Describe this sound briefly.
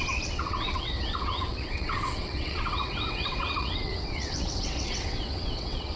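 Outdoor ambience.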